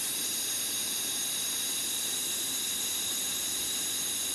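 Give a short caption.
Garden-hose pressure spray gun flushing a Honda VF1000's cooling system through the thermostat-housing hose: a few short squirts.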